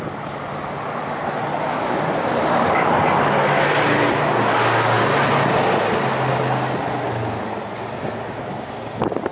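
A motor vehicle passing close by on the street, its engine and tyre noise swelling to a peak about halfway through and then fading away.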